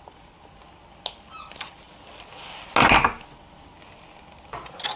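Hand-held wire strippers clicking and snipping on a thin black cable's insulation, with a sharp click about a second in. A short, louder knock and clatter, the loudest sound, comes about two and a half seconds in, and softer knocks follow near the end.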